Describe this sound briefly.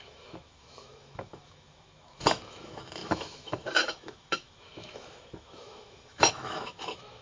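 A kitchen knife slicing a tomato, its blade knocking and clinking against the dish underneath at irregular intervals, with a handful of louder strikes.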